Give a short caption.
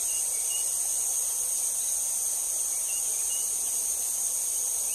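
Steady high-pitched chorus of insects in the marsh and pine woods, unbroken throughout. Short quick series of chirps break through a few times.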